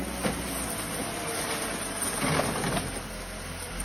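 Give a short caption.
Wheel loader's diesel engine running and revving up and down as the machine manoeuvres while clearing snow.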